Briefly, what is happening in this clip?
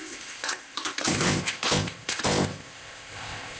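Fireworks going off at close range.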